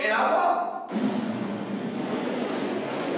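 A man's voice for about a second and a half, then a sudden, steady rushing hiss that lasts about two and a half seconds.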